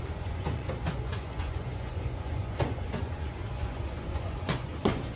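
Bakery machinery running with a steady low rumble, with a few sharp knocks and clicks on top, the loudest two about four and a half seconds in.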